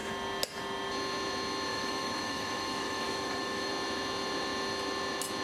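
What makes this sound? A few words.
hammer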